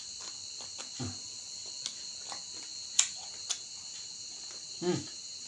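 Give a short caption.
Crickets chirping steadily in the background, with scattered chewing clicks and smacks from someone eating rice and raw young mango leaves by hand.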